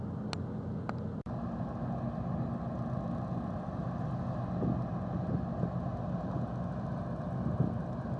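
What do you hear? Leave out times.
A large engine running steadily at idle: a constant low drone with a pitched hum.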